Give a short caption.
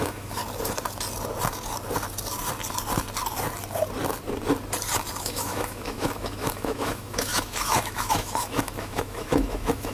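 Person biting and chewing a chunk of soft freezer frost, with a steady run of crisp crunching.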